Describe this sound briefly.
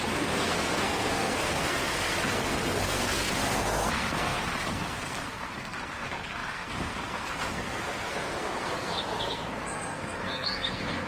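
Vehicles driving one after another through a flooded road ford: water splashing and spraying off the tyres over engine noise.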